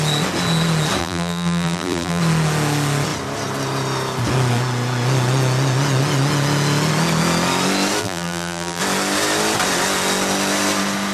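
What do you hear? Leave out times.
Twin-turbo BMW Motorsport P63 V8 of the Bergsteiger E36 M3 hill-climb car pulling hard, heard from the car's roof. Its pitch climbs under acceleration and drops back several times as the car shifts or lifts for corners.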